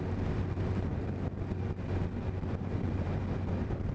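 2001 Suzuki Hayabusa's inline-four engine running steadily at cruising speed, buried in heavy wind noise buffeting the microphone while riding through rain.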